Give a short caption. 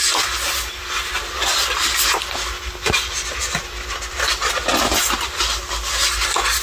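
Pages of a large hardcover photobook turned by hand: faint paper rubbing and sliding, with a few sharp page snaps.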